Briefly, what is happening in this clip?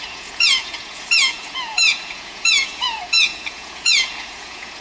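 Swan calls.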